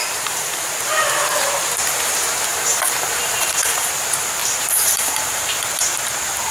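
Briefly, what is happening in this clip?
Sharp light clicks, about six scattered through, of a spoon tapping against small spice cups and the clay pot while powders are added, over a steady outdoor hiss.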